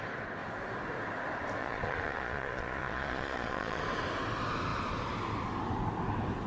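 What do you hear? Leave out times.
Aircraft engine droning as it passes overhead, its tone sweeping slowly down and back up.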